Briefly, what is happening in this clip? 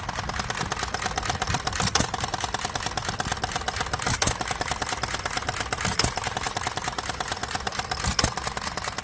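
Small 3/4 horsepower hopper-cooled antique gas engine running.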